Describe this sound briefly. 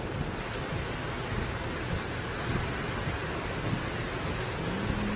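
Heavy rain pouring down in a loud, steady hiss with a low rumble underneath.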